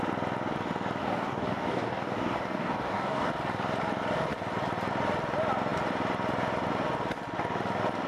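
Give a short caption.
Riding lawn mower engine running steadily while it tows a small flatbed trailer.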